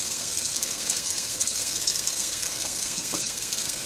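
Pan bread with melting emmental sizzling in small frying pans on a gas hob: a soft, steady, high hiss with a faint tick about three seconds in.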